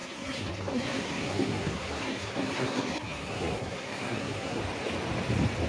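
Sea washing against the rocks below, with wind rumbling on the microphone.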